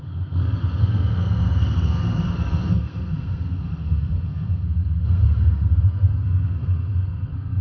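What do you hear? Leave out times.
A Boeing 747 jet takeoff from a Dolby Atmos demo, played through a Denon DHT-S218 soundbar and a Polk Audio MXT12 subwoofer. A deep engine rumble with heavy bass builds steadily from faint to loud.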